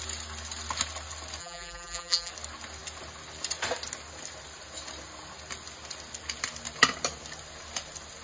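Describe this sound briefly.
Eggs and meat slices frying in a nonstick pan.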